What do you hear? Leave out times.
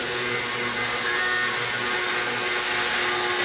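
CNC milling machine's spindle running as a carbide end mill cuts an aluminium bracket: a steady machining whine over a broad hiss.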